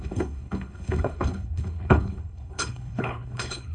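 A knife chopping on a wooden cutting board mixed with a wooden pestle pounding in a clay mortar: irregular knocks, about three a second, over a steady low hum.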